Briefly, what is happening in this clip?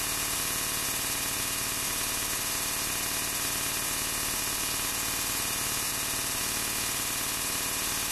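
Loud, steady static hiss that never changes in level.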